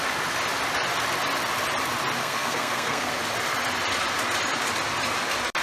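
O gauge model train running along the layout's track: a steady rumbling whirr of wheels on the rails and motor. The sound drops out for an instant near the end.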